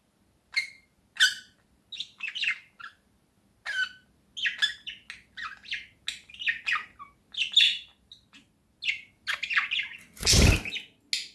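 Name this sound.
budgerigar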